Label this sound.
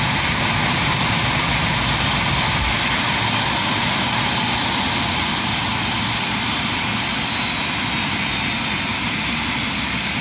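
jet engine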